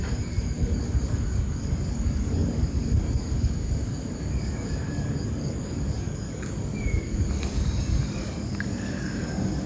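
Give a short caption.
Steady pre-dawn chorus of crickets and other insects, a fine high pulsing trill.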